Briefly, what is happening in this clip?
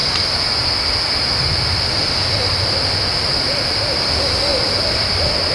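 An owl hooting in reply to a person's imitated owl calls: two runs of short, wavering hoots, the first ending in a falling note, over a steady high insect drone.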